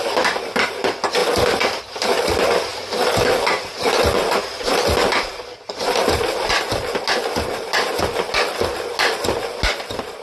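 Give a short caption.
A hockey stick blade, a CCM Ribcor Trigger 4 Pro, taps a green training puck back and forth across plastic dryland tiles, with the puck scraping along the tiles between hits.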